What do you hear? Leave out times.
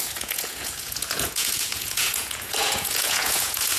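Hands squishing and kneading a large lump of glossy slime studded with foam beads: a dense run of wet crackling and popping clicks.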